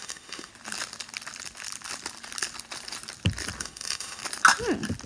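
Plastic wrapper crinkling and tearing as a small toy is unwrapped by hand, with a soft thump a little past halfway and a sharp crackle near the end.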